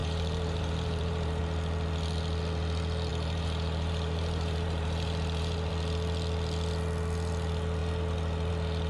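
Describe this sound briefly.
Antique tractor engine running steadily while the tractor drives along at road speed: an even low drone that holds its pitch.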